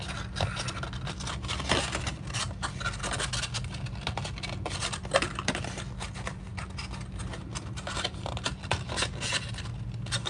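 Stiff cardstock being folded and creased by hand along score lines: an irregular run of small crackles, rustles and scratches of paper.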